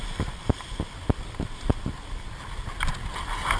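Skis sliding and scraping over packed snow on a downhill run, with a string of short sharp clicks and knocks along the way. A louder snow hiss builds near the end as the skis carve harder.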